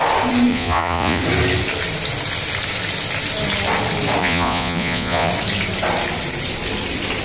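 Oil sizzling steadily as chicken pieces fry in a pan, with two sharp clinks about half a second and half a second in.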